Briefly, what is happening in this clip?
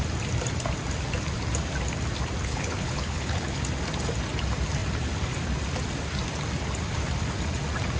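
Koi-pond fountain water pouring steadily over a moss-covered stone rim in a continuous rush.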